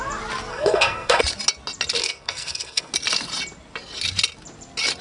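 Metal cookware clinking and scraping: an aluminium pot lid handled and a metal poker knocking among burning charcoal lumps under a pot. It is a string of irregular sharp clinks, the loudest about a second in.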